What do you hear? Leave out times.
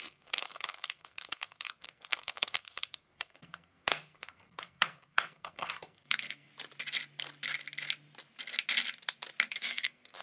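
Close-up handling of plastic packaging: sticker labels peeled off a backing roll, latching lids of clear plastic food containers opened and handled, and clear plastic snack bags crinkling. The sound is a dense run of sharp clicks, crackles and crinkles.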